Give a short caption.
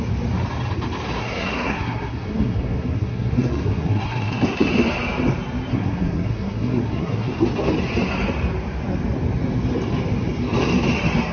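Blue-and-yellow NS intercity coaches rolling slowly past along a platform: a steady rumble of wheels on rail.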